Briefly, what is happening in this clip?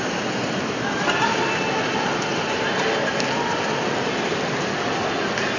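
Indoor arena crowd murmur, with the hoofbeats of a cantering horse on the arena footing.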